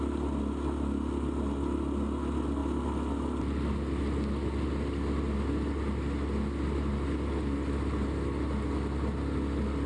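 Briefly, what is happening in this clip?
A sailboat's engine running steadily with the boat under way. It holds a constant, even pitch.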